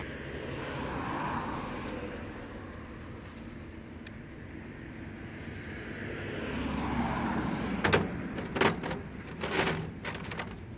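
Road traffic going by, a swell of vehicle noise that rises and fades twice, followed near the end by a few sharp knocks and clatters.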